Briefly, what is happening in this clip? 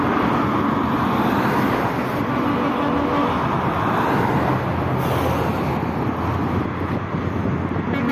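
Steady traffic on a multi-lane highway heard from a footbridge above: the tyre and engine noise of cars, trucks and buses, swelling and easing as vehicles pass below.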